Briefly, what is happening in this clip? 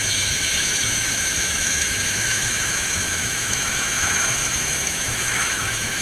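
Handheld toilet bidet sprayer shooting a jet of water onto small sardines (tamban) in a plastic bag, washing the scales off.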